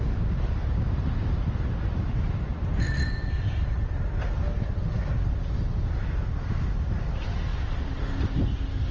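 Wind buffeting the microphone of a moving bicycle, a steady rumble throughout, with a single ring of a bicycle bell about two and a half seconds in.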